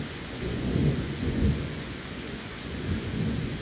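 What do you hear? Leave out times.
Steady heavy rain from a thunderstorm, with thunder rumbling.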